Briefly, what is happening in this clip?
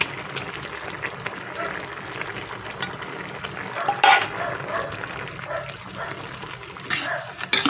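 A metal spoon stirring rice and water in a stainless steel pan, clinking and scraping against the pan in quick runs of sharp knocks.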